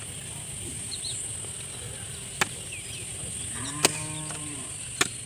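A cow moos once, a steady call a little under a second long, about three and a half seconds in. Three sharp wooden knocks from thin planks being handled are spread through the rest.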